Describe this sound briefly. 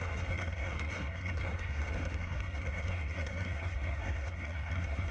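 360 sprint car's V8 engine running under racing load, heard from inside the cockpit. It is a loud, steady drone with a heavy deep rumble.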